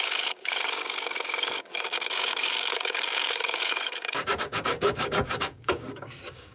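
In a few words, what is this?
saw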